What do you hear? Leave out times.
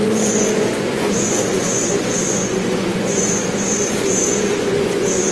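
A cricket chirping: short high chirps at one steady pitch, coming in groups of two or three.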